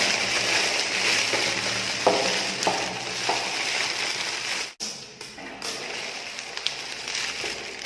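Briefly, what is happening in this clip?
Metallic foil gift-wrap film crinkling and rustling as it is gathered and scrunched around a mug, with several sharper crackles.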